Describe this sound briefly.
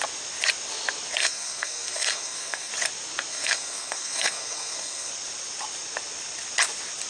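A knife blade cutting knots off a green wooden shaft: irregular sharp clicks, about two dozen, as the edge snaps through the wood.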